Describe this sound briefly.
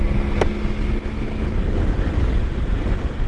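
Motor vehicle on the move at steady speed.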